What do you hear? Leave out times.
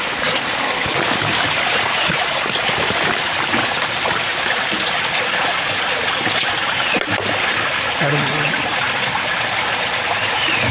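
Steady rush of a nearby stream of running water.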